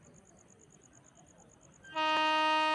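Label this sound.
train horn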